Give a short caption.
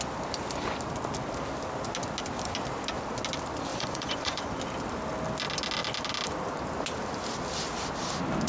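Small wood campfire crackling, with sharp pops scattered throughout.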